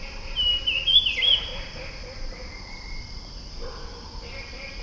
Birds singing, For wetlands, Frogs chirping